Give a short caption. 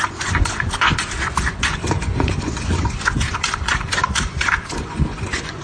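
Wooden pestle pounding papaya salad in a clay mortar.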